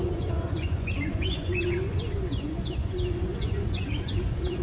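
Wild birds calling in dry hillside scrub: a rapid, even series of high, falling chirps about four a second, over a lower wavering note that breaks off and resumes.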